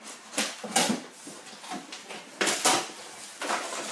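Cardboard box flaps being pulled open and folded back by hand: a few short scraping rustles of cardboard.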